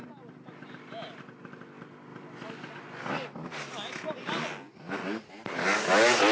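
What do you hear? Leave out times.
Scooter engines running and being revved.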